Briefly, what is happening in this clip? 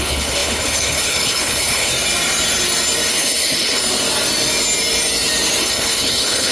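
A power tool grinding steel: a loud, steady abrasive grinding noise with a shrill metallic edge.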